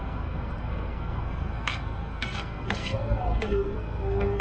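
Spoon and fork clinking and scraping against a plate and bowl while eating: several light, separate clinks over a steady background hiss.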